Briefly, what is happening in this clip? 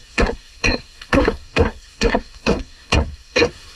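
Hand tool working wooden boards.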